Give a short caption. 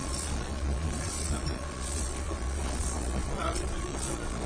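Train running along the track, heard from the front of the train: a loud, steady rumble with a few short knocks.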